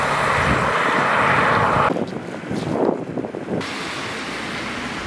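A car passing on a road, a steady rush of tyre and engine noise that cuts off abruptly about two seconds in. A quieter, steady background follows.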